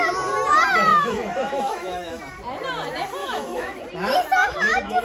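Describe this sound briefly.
Children's voices shouting and calling over one another, many high voices overlapping without a break.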